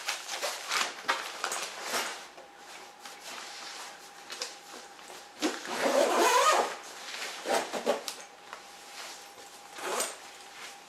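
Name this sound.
gun case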